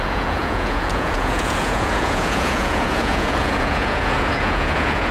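Two G class diesel-electric locomotives, each with an EMD two-stroke V12 diesel engine, approaching at the head of a freight train: a steady engine rumble that grows louder about two seconds in.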